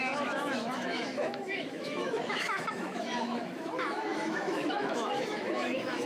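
Indistinct chatter of several overlapping voices with laughter, and a brief louder, higher-pitched outburst about two and a half seconds in.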